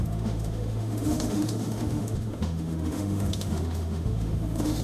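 Water wrung from cooked riced cauliflower in a kitchen towel, streaming and splashing into a stainless steel sink as the towel is twisted and squeezed.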